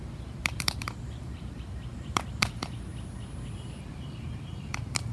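Short sharp clicks in three quick groups of three or four, the groups about a second and a half apart, over a faint steady background hiss.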